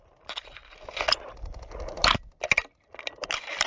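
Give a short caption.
Pushing through dense brush close to the microphone: branches and twigs scraping, rustling and snapping, giving irregular runs of sharp cracks and clicks with a couple of brief pauses.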